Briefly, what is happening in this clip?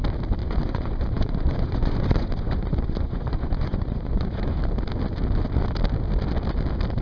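Loud, steady wind noise buffeting the microphone, held out at the open doorway of a fast-moving passenger train, mixed with the train's running noise.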